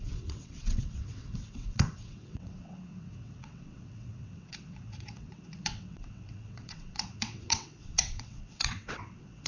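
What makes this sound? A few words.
RC car parts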